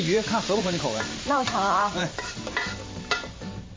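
Food sizzling as it is fried and stirred in a pan, with a wavering pitched sound rising and falling over it; the sizzle dies away about two and a half seconds in. A few sharp clinks follow.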